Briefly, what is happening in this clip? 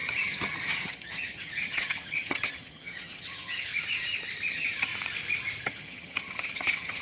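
Rustling and crackling of dry twigs and leaves as a fallen greater coucal's twig nest is reached for and lifted through bushes.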